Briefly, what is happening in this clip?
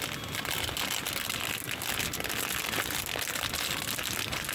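Plastic snack wrapper crinkling and crackling irregularly as it is handled, over a low steady car-cabin rumble.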